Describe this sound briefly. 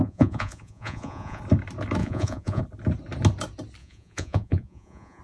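Irregular clicks, taps and knocks of hand work on a tube amp chassis, with a few louder thunks, as the metal doghouse cover over the filter capacitors is taken off.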